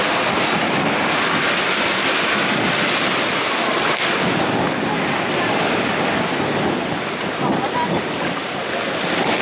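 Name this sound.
waves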